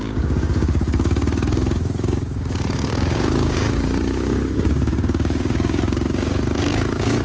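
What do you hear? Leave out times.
Honda CRF450R dirt bike's single-cylinder four-stroke engine running close by, its pitch rising and falling with the throttle as it is ridden.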